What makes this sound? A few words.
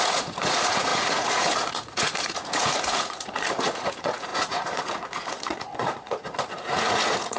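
foil wrapper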